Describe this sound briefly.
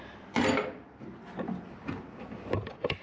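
Hand tools handled on a steel checker-plate floor: a spanner clanking against the metal, a few sharp metallic knocks and clicks, two of them ringing briefly.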